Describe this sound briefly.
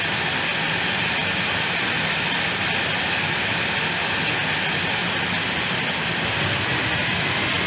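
A-10 Thunderbolt II jet engines running on the ground with a steady rushing noise.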